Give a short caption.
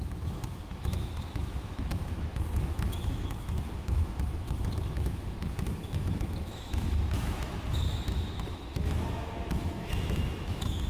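Basketballs bouncing rapidly and continuously on a wooden gym floor during a dribbling drill, with short high sneaker squeaks on the floor now and then.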